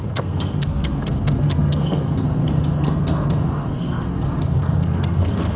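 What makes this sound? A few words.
dog claws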